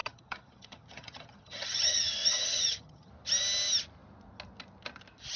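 Cordless drill with a socket bit spinning nuts off the bolts of a patio umbrella's hub: three short runs of the motor whine, the first about a second long, the second about half a second, and the third starting near the end. Light clicks come between the runs.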